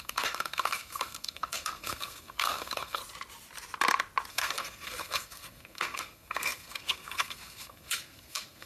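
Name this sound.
plastic model kit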